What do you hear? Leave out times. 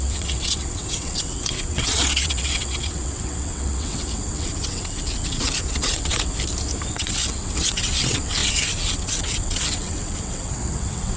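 Steady high-pitched chirring of insects.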